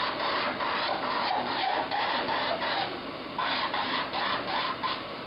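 Black felt-tip marker rubbing and scratching on paper in short, quick strokes, several a second with brief pauses, as it draws scalloped cloud outlines.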